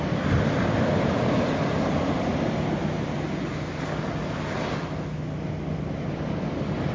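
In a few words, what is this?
ocean waves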